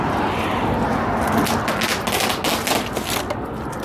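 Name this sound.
firecrackers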